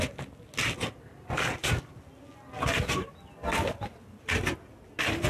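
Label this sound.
footsteps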